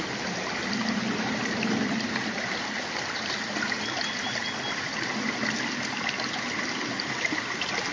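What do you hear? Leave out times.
Shallow mountain creek flowing steadily over sand and rocks.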